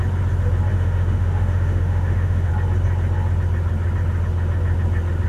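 A 1997 Jeep Cherokee's 4.0-litre inline six idling steadily while still cold, heard from the driver's seat inside the cab. It is a smooth, even low hum with no misses or changes in speed.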